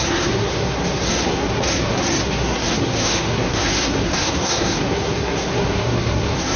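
Charcoal stick scratching across drawing paper on an easel: short sketching strokes, a dozen or so, irregularly spaced, with a brief lull about two-thirds of the way through.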